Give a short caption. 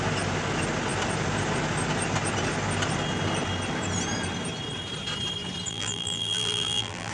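Engine and road noise of an Ashok Leyland Ecomet truck driving along a highway, heard from inside the cab, with a steady low engine drone.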